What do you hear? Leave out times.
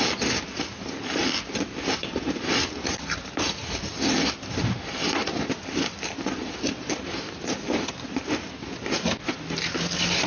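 Crunchy crushed ice being broken off by hand and bitten and chewed: a dense, uneven run of crisp crackling crunches, with several louder bites along the way.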